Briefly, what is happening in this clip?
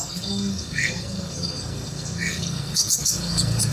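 Male Van Hasselt's sunbird (kolibri ninja) singing: sharp high chirps and quick trilled runs.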